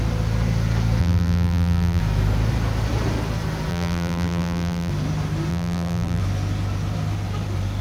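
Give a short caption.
Diesel engine of heavy earthmoving machinery running under load, its engine note stepping up and down in speed several times as the machine works.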